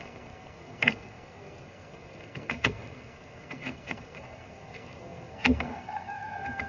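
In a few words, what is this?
rooster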